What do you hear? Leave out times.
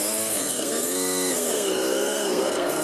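Small two-stroke Kawasaki KX dirt bike engine revving up and down as the bike climbs and rides over the trail, with quick blips of the throttle.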